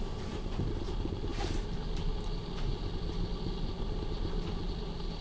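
Steady low rumble, like an engine running, with a few faint scattered ticks over it.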